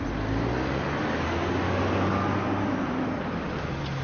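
Mini Cooper hatchback driving along a road: a steady engine hum with tyre and road noise.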